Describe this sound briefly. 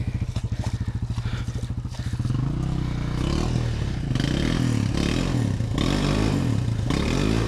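Dirt bike engine idling with a steady rapid beat.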